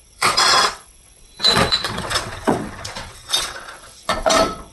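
Kitchenware clattering: about five separate clanks and clinks with short ringing tails, the loudest about half a second in and near the end.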